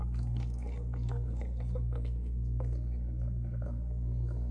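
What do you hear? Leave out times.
Sodium hydroxide solution pouring from a glass volumetric flask into a plastic bottle, with faint trickling and small glugging ticks, over a steady low hum in the room.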